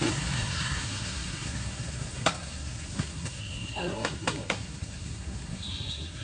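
Dosa batter sizzling on a hot tawa, with a few sharp clicks in the middle, over a steady low rumble.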